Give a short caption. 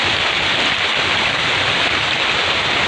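Light rain falling steadily, with a few faint ticks.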